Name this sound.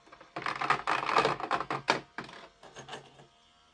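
coins dropping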